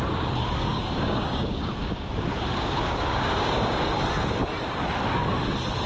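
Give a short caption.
Steady wind buffeting the microphone over the wash of surf breaking on the beach.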